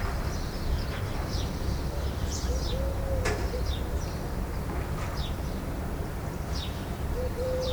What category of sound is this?
Soundscapes > Urban